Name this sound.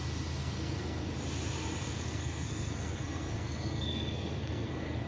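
subway train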